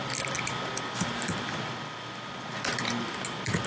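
Typing on a computer keyboard: scattered key clicks in short bursts, with a pause of about a second in the middle.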